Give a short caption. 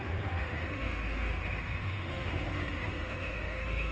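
Racing kart engine heard from onboard at speed, its revs climbing through each straight and falling away as the driver lifts for the corners, several times over.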